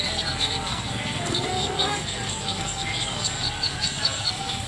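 A crowd of caged chicks and ducklings peeping, a dense, unbroken chorus of short high peeps, several a second.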